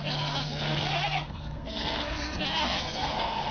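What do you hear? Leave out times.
A herd of Spanish goats bleating, many overlapping calls one after another.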